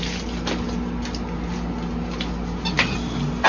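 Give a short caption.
Steady low hum of clinic equipment.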